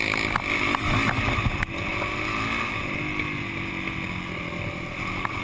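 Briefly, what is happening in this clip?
Yamaha YZ450F's four-stroke single-cylinder engine running while riding on a rough dirt road, the revs rising and falling again and again with throttle and gear changes, with occasional sharp knocks.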